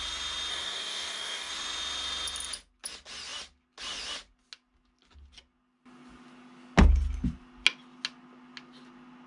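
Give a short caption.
Cordless drill spinning the steel worm shaft of a small aluminium rotary table.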